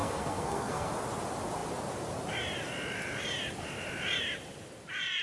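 A crow cawing four times, starting about two and a half seconds in, over a steady rushing noise that cuts off suddenly near the end.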